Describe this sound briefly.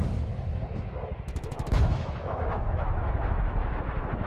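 Automatic gunfire.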